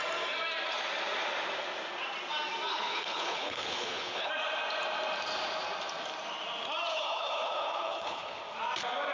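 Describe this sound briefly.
Indoor futsal game in a sports hall: the ball being kicked and bouncing on the hard floor, with players and onlookers calling out throughout.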